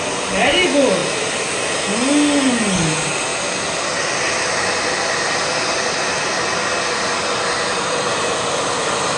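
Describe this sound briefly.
Hand-held electric hair dryer running steadily, blowing on a German Shepherd's coat.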